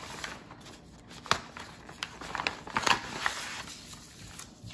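Plastic packaging crinkling and paper sheets rustling as a cross-stitch kit is unpacked by hand, in scattered crackles with two sharper ones about one and a half seconds in and about three seconds in.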